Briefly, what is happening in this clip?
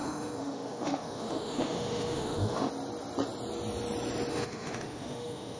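Vacuum cleaner motor running steadily, with a thin steady hum under the noise. Scattered knocks and clicks come through as chunky debris is sucked up.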